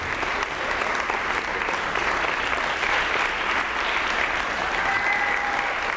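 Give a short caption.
Audience applauding steadily.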